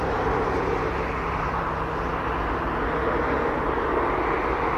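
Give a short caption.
Gulfstream G550's Rolls-Royce BR710 turbofan engines running at taxi power, a steady rushing jet noise.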